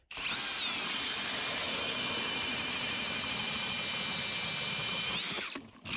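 Ridgid cordless drill turning an ice auger through lake ice: a steady motor whine with the grinding of the auger cutting. Just before it stops, the whine rises in pitch as the auger breaks through the bottom of the ice.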